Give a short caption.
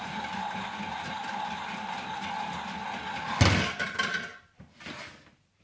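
Toy washing machine running: a steady electric whirr with a constant hum.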